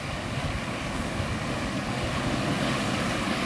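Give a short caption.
Sea surf washing over a rocky shore, with wind on the microphone.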